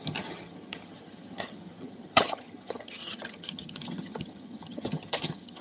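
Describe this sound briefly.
Craft paper and cardboard being folded, creased and pressed by hand on a cutting mat.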